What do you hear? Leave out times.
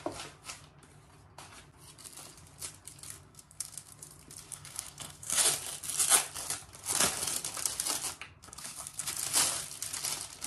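Plastic packaging and nylon tote bags rustling and crinkling as they are handled and unpacked, in irregular bursts.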